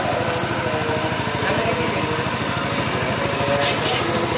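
Small single-cylinder petrol engine on a grass chopper running steadily and loudly, belt-driving the chopper on a test run.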